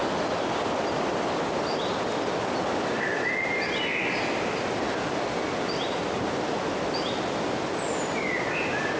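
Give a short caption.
Forest ambience: small songbirds calling and singing, with short chirps and whistles throughout, over a steady faint background hiss.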